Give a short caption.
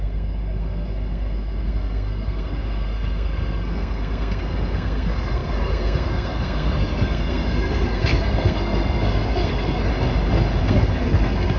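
Latvian Railways DR1A diesel multiple unit arriving: its diesel engine and wheels on the rails grow steadily louder as it approaches and rolls past.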